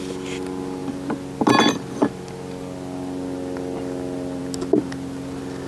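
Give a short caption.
Honeybees in an open hive humming with a steady low buzz, while the wooden frames are handled.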